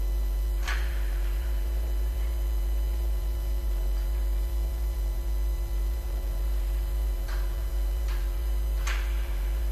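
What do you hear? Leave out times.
Steady low electrical mains hum in the audio feed, with a few faint clicks.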